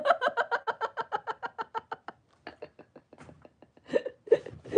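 A woman's voice: a fast run of short pitched vocal pulses, about ten a second, that fades after a couple of seconds, with a few short voice sounds near the end.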